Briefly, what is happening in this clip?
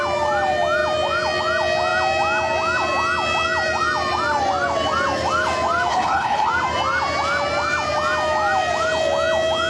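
Several fire truck sirens sounding at once.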